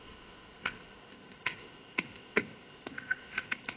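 Typing on a computer keyboard: light, irregular keystroke clicks starting about a second in, as a short command is keyed in.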